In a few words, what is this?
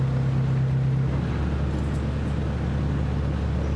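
boat engine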